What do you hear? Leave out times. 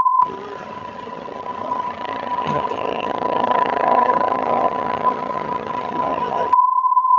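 Two steady censoring bleeps.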